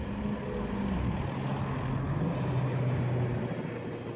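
Wiesmann GT coupe's BMW engine running at low revs as the car rolls slowly past. Its note drops in pitch in two steps, about a second in and again midway through.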